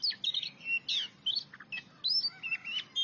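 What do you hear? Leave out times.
Oriental magpie-robin (kacer) singing: a fast, varied run of chirps and whistles.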